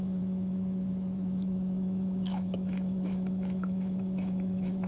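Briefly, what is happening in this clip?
A steady low hum throughout.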